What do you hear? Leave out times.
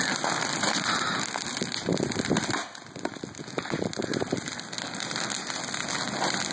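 Large wood bonfire burning.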